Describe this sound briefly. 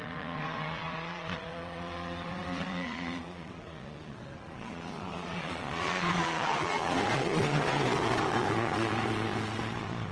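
Tuned 500 hp Lancia Delta Integrale 16v's turbocharged 2.0-litre four-cylinder accelerating hard on track. The engine note climbs and drops again and again through gear changes and swells loudly as the car passes.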